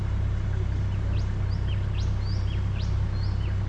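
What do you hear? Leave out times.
Vehicle engine idling with a steady low hum.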